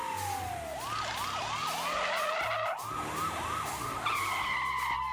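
Police siren: a tone that slides down, then a fast rising-and-falling yelp about three times a second, sliding down again near the end, over a low steady vehicle hum.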